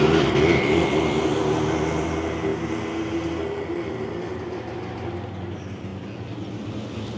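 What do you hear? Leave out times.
Race car engines running on a street, loud and close.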